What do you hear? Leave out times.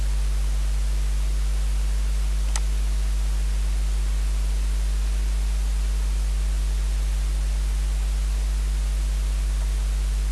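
Steady low electrical hum, a few fixed low tones that do not change.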